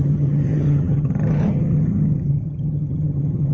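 Motorcycle engines running as bikes ride past close by, one passing loudest about one and a half seconds in.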